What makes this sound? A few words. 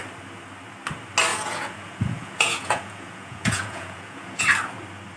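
spatula in wok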